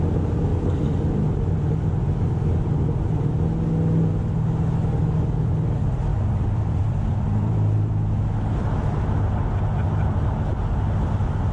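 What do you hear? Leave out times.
Supercharged 2006 Corvette V8 heard from inside the cabin at highway speed.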